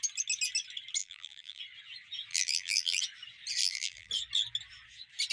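A flock of lovebirds and budgies chirping and chattering: clusters of sharp, high chirps come and go over a steady background twitter.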